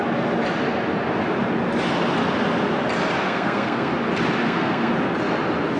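Ice hockey play in a rink: a steady wash of skates on ice and arena noise, broken by about five sharp knocks of sticks, puck or boards, over a faint steady low hum.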